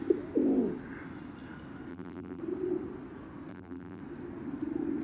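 Feral rock pigeons cooing: one louder, low coo about half a second in, then softer cooing.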